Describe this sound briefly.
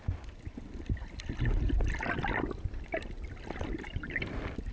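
Water sloshing and gurgling, muffled through a GoPro's underwater housing, with irregular swells and scattered clicks as the camera moves through the water.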